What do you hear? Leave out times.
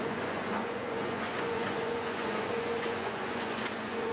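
Cat 374F UHD demolition excavator with its Cat C15 ACERT diesel running steadily under work, a dense mechanical noise with a steady whine through it that swells and fades slightly.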